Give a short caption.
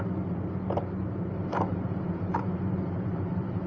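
Soft modelling clay squished and kneaded by hand: scattered small clicks and crackles as it is pressed and folded, over a steady low hum.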